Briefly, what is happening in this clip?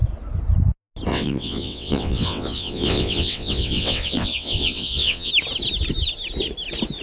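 A crowd of day-old meat chicks peeping.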